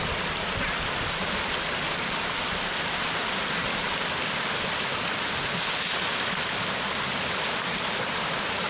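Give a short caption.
Steady rushing water noise.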